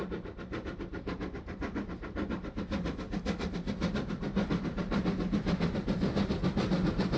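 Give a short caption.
Great Western 2-6-0 steam locomotive 9351 approaching with a train, its exhaust beats growing steadily from faint to loud. It is loudest as it passes close by.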